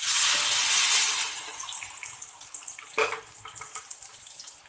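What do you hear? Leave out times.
Blended chilli, ginger, turmeric and garlic paste frying in hot oil in a metal wok.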